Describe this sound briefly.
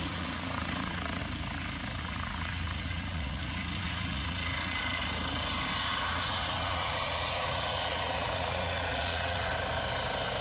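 Yellow rescue helicopter lifting off and climbing away, its rotor and turbine running loud and steady.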